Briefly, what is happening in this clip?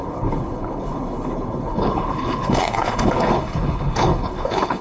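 Road noise inside a moving car.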